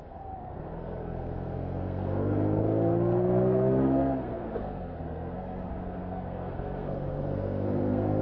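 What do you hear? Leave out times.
Zontes U1 125's single-cylinder 125 cc engine through its stock exhaust, heard from the rider's seat while riding. The revs climb, fall away and climb again as the bike accelerates and eases off.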